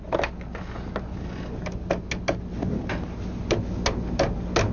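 Telephone handset clicking down onto a desk phone and being picked up again, then the keys of a push-button desk phone pressed one by one: a string of separate sharp clicks from about two seconds in.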